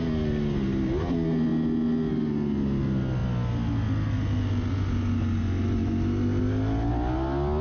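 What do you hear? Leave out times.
Ducati Panigale V4 Speciale's V4 engine heard from on board at speed, its pitch sinking and climbing through gear changes.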